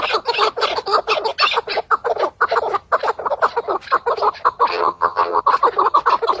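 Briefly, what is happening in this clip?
Chukar partridge calling.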